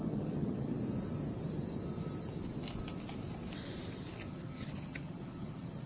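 Steady high-pitched drone of insects in summer foliage, with a low rumble of wind or distant noise underneath and a few faint ticks near the middle.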